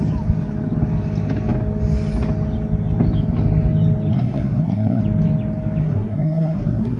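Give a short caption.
Donut boat's small motor running steadily.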